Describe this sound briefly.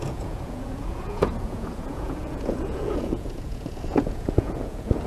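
Axial SCX10 II scale RC rock crawler climbing over rock: its electric motor and gears whine, rising and falling in pitch with the throttle.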